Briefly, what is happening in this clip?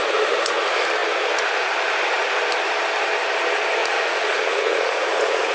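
Steady background hiss with a few faint sharp clicks, from tailoring scissors snipping through folded cotton cloth.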